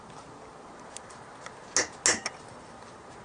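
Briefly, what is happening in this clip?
Hammer striking a cold chisel against the rounded-out head of a seized Allen bolt on a Yamaha XJ900S Diversion's carburettor intake flange, to turn it undone. Sharp metallic clinks come in short groups.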